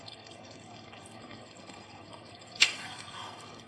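Matar paneer gravy bubbling steadily at the boil in a black iron kadai as paneer cubes are slid in and stirred. A utensil knocks sharply against the pan once, a little under three seconds in.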